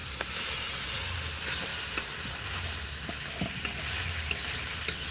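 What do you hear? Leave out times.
Soybean chunks, onion and spices frying in hot oil in a black kadai: a steady sizzle, with a metal spatula scraping and clicking against the pan as the masala is stirred.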